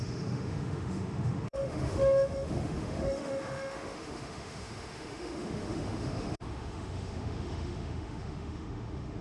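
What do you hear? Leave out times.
Steady low rumble of a moving vehicle.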